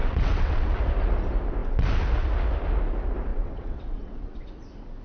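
Gunshots echoing: the long rolling boom of one shot dies away, then a second sharp shot about two seconds in booms and slowly fades.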